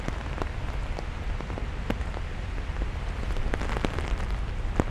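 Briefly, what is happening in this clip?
Steady rain pattering on hard surfaces, a dense hiss of many small drop ticks over a low rumble.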